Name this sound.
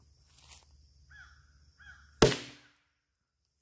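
explosive compound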